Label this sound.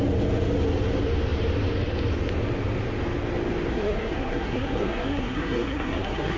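car engine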